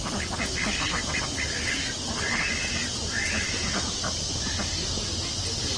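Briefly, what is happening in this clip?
Ducks softly calling and shuffling about, over a constant high-pitched hiss.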